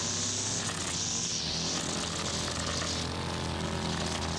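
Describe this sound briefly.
Gas string trimmer running steadily while its spinning line cuts grass along a concrete curb; the high hiss of the line swells and fades as it sweeps through the grass, over a steady engine drone.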